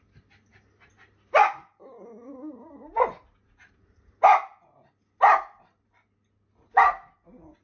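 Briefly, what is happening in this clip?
Schipperke barking at birds on a television screen.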